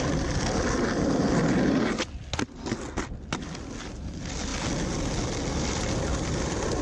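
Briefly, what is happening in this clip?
Skateboard wheels rolling over concrete, with sharp clacks and knocks of the board popping and landing. The sound changes abruptly several times, from long loud rolling to quieter stretches with scattered clacks.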